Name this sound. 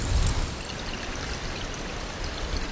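flowing water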